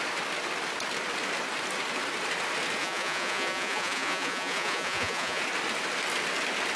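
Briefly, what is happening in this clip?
Heavy rain falling steadily on a roof and the surrounding trees.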